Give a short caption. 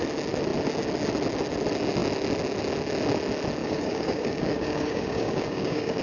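Motorcycle engine running at cruising speed over wind and road noise.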